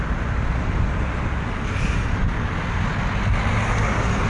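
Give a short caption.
Street traffic noise: a steady background of road noise.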